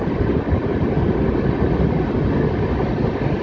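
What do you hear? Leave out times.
Express passenger train running at speed, heard from its open coach door: a steady rush of wheel and wind noise.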